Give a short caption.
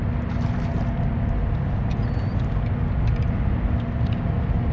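Wind rumbling on the camera microphone over the faint, steady hum of a boat motor.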